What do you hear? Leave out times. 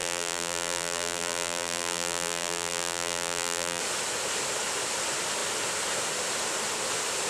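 Paddle wheels of the paddle steamer La Suisse churning the lake water as she berths.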